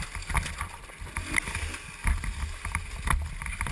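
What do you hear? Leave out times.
Husqvarna WRE125 two-stroke enduro bike engine running while riding a rough dirt trail, with wind buffeting the helmet-mounted microphone and repeated knocks from bumps and rocks.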